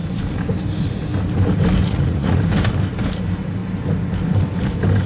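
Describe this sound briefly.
A car's engine and road noise heard from inside the cabin while it drives along a street, with a few knocks and thumps along the way.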